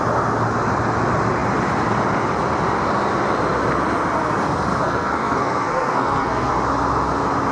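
Boeing 777 jet engines heard from beside the runway as the airliner touches down and rolls out: a loud, steady rushing noise that holds level throughout.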